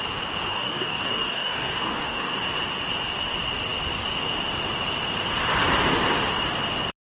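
Steady rush of wind and waves on open water, with a continuous high-pitched whine over it; the rush swells louder about five and a half seconds in, and the sound cuts off abruptly near the end.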